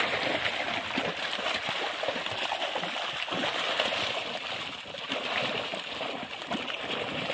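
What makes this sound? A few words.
water splashing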